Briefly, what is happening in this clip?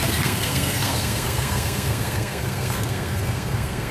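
Water trickling from a small glass into a hot wok of simmering pork ribs in black-bean sauce, over the steady hiss of the pan. The water is added because the pork is still tough.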